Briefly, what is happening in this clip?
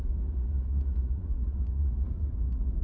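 A car cruising along a road, heard from inside the cabin: a steady low rumble of engine and tyre noise.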